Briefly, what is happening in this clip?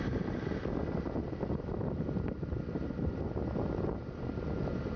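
Car in motion.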